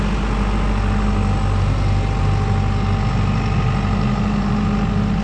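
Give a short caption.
JCB JS145WT wheeled excavator's diesel engine running steadily while the machine slews and works its boom, arm and bucket.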